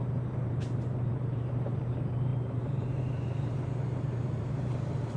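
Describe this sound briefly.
Steady low hum of outdoor town ambience from a high vantage point.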